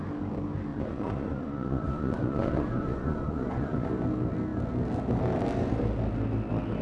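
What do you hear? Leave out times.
Dark ambient noise soundtrack: a dense, steady low rumbling drone with warbling tones wavering above it.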